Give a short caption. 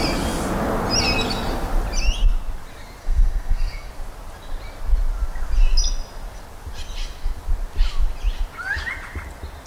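Several birds calling: repeated short downward-sweeping whistles and higher chirps.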